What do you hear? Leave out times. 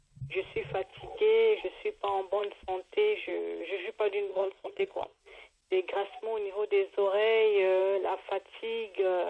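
A woman speaking over a telephone line, the voice thin and cut off above the midrange, in several phrases with short pauses between them.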